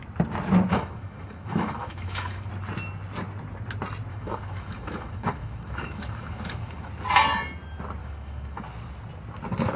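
Hoist chain clinking and rattling with scattered metal knocks as the engine hangs from a wheeled engine hoist and is shifted. A louder, sharper clatter comes about seven seconds in.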